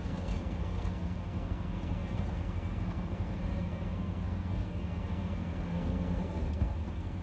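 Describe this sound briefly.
Plow truck's engine running steadily under load as it pushes snow with its front-mounted plow, heard from inside the cab.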